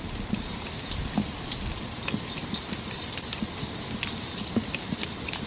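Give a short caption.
Steady rainfall: an even hiss with many sharp individual drop hits.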